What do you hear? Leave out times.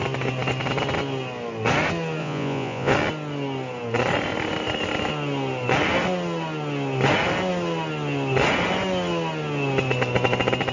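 Suzuki Satria 120 two-stroke single-cylinder engine revving through a 'standar racing' aftermarket exhaust, a stock-shape expansion chamber with a chrome silencer.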